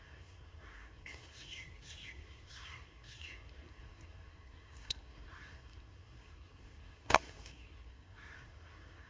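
Birds calling: a quick run of short repeated calls in the first few seconds, then scattered calls. A sharp click comes a little after five seconds, and a single much louder sharp snap about seven seconds in.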